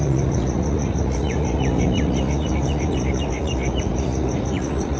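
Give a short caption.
Evening outdoor ambience.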